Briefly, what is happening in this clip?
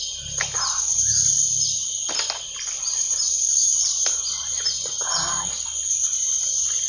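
Steady high-pitched chorus of insects.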